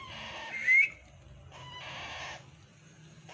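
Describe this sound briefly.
Baby Indian ringneck parrots calling.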